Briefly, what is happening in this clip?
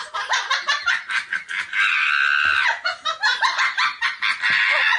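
A person laughing hard, in quick repeated gasps of laughter.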